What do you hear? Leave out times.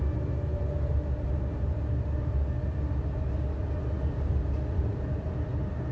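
Berlin S-Bahn class 485 electric multiple unit running, heard from inside the passenger car.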